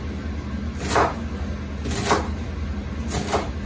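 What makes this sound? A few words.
knife chopping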